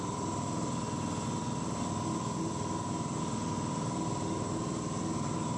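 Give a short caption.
Random-orbital (dual-action) sander running steadily on a car's wet paint, wet sanding with 3000-grit abrasive, with a constant whine.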